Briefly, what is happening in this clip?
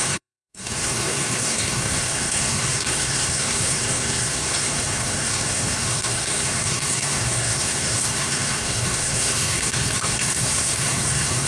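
Egg-battered anchovy and bean sprout fritters sizzling in oil in a nonstick frying pan, with scattered light taps and scrapes of a metal spatula as they are pressed and turned.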